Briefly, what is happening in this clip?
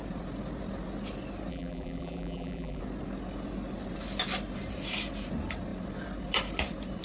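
Steady low hum with a few short sharp clicks or knocks.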